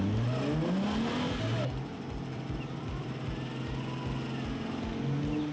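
Lifted Jeep Wrangler's engine revving up and down twice as it crawls up a muddy rut on a winch line, then holding a steady pitch under load from about a second in.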